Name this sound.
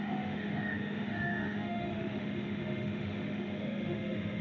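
tram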